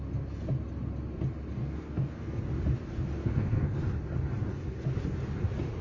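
Tornado winds blowing hard: a loud, steady low rumble with irregular gusts buffeting the microphone.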